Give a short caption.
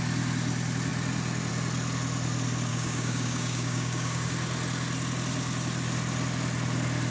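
Diesel engine of a Husqvarna FS 4800 D walk-behind concrete saw running steadily.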